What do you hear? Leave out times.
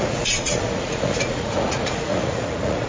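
Press brake running with a steady hum while a small sheet-steel part is bent in its tooling.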